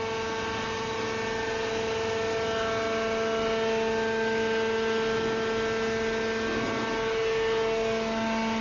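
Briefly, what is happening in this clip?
Hydraulic power unit of a waste-paper baler running.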